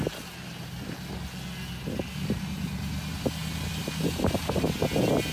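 Lexus GX470's 4.7-litre V8 engine running steadily at low revs as the SUV crawls over rock. Scattered short knocks and crunches from the tyres on rock and gravel come throughout, most of them about four to five seconds in.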